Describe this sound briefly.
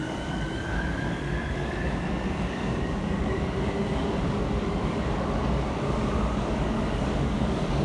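Keikyu New 1000 series electric train pulling out of the station.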